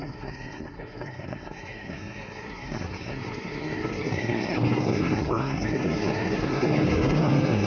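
Honda motorcycle engine running as the bike is ridden along a street. The sound grows louder from about two and a half seconds in.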